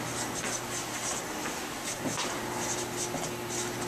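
Dry-erase marker squeaking and scratching on a whiteboard in short, quick strokes as words are written, with one sharper tick a little past halfway. A faint steady hum sits underneath.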